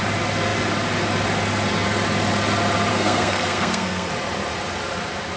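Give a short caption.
Mercedes-Benz OH 1626 tour bus's diesel engine running as it drives past and pulls away, its sound slowly fading.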